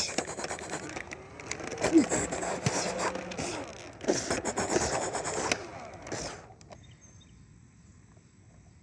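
Toy Nerf blasters in play: a rapid clatter of clicks with a few short falling tones, stopping about six and a half seconds in, after which it goes quiet.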